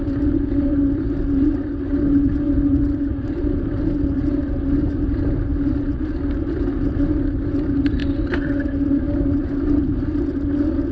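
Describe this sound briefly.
Steady hum and low rumble of riding along on a bicycle, the road and wind noise picked up by a camera carried on the bike, unchanging throughout.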